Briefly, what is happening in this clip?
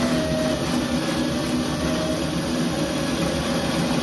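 Metal lathe running steadily, its cutting tool turning a bronze packing gland, with an even mechanical hum.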